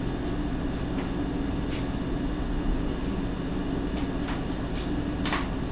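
Steady low hum in a room, with a few short light clicks; the sharpest click comes about five and a half seconds in.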